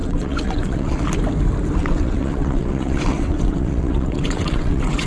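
Steady low wind rumble on the microphone over lapping water, with a few faint ticks from a baitcasting reel as a fish is cranked in.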